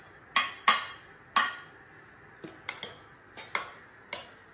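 Metal serving tongs clinking against a stainless steel pan and a china plate while salad is served: about eight sharp clinks, irregularly spaced, the loudest in the first second and a half.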